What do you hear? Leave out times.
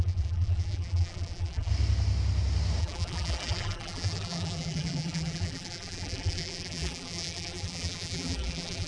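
Taiwan Railways R153 diesel-electric locomotive approaching, its engine drone growing steadily louder.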